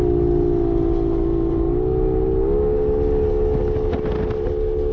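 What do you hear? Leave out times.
Single outboard motor on a small speedboat running fast across choppy water, a steady engine note over the rush of water and spray.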